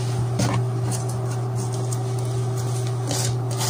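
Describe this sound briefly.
A steady low hum.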